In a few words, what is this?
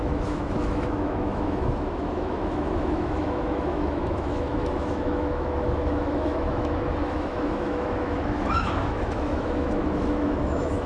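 ship engine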